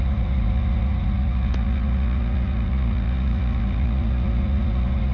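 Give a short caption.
A single-engine Cessna's piston engine and propeller droning in flight, with air rushing over the externally mounted camera.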